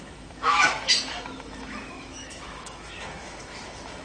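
A goose honking twice in quick succession, loud, about a second in.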